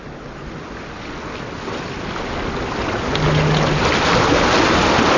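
Ocean surf washing against jetty boulders, building steadily louder, with wind on the microphone.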